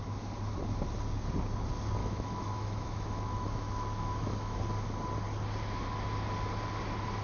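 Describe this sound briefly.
Lake passenger ferry under way.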